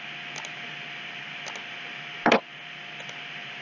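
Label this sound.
mouse click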